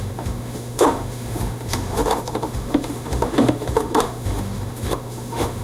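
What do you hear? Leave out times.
Screwdriver and plastic recoil starter housing clicking and tapping as the starter is fitted and screwed onto a backpack blower's engine: scattered light clicks.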